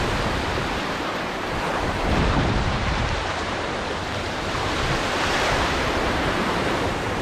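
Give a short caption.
Sea waves surging and breaking over shoreline rocks, foaming water washing across them, a steady rush that swells louder a few times as bigger waves break.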